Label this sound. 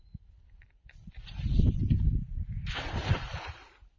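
wind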